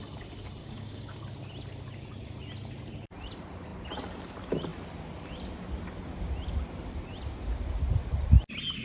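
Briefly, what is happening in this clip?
Outdoor river-swamp ambience: insects drone steadily at a high pitch, with repeated ticking calls, over a low rumble of wind on the microphone.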